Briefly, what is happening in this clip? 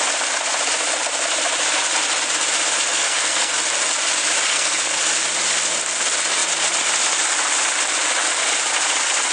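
Large truck-mounted wood chipper chipping brush and branches fed in by a crane grapple: a steady engine note under the continuous noise of wood being shredded by the spiked feed roller and cutters.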